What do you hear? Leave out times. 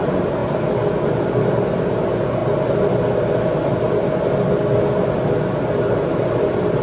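A steady mechanical hum with an even hiss, unchanging throughout.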